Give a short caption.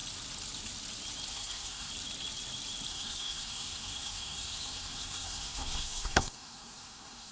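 Small ornamental garden waterfall splashing and trickling over stone ledges in a steady rush.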